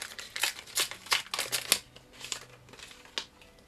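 Plastic wrapper of a McDonald's Pokémon trading-card pack crinkling and tearing as it is pulled open by hand: a quick run of crackles over the first two seconds, then a few fainter rustles.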